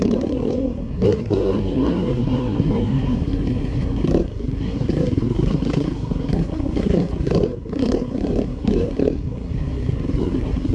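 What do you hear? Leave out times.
Four-stroke enduro motorcycle engine running while riding rough trail, revs rising and falling with the throttle. Frequent clatter and knocks from the bike going over rocks and roots.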